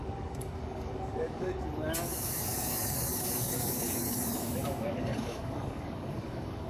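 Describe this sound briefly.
Petrol-station air hose inflating a bicycle tyre through its valve.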